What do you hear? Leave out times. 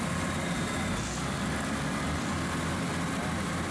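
Kubota DC-105X combine harvester's diesel engine running steadily as the tracked machine drives off across the field.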